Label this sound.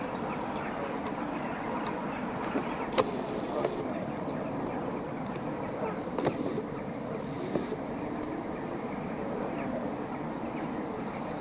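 bird calls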